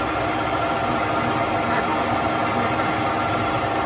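ALCW61100 manual lathe running under power, its spindle and gear train making an even hum with a steady whine, as the lead screw drives the tool along a thread on a steel bar.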